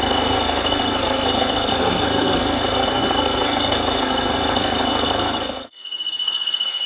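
Safari jeep's engine idling steadily. About five and a half seconds in it cuts off abruptly, and a steady chirring of crickets takes over.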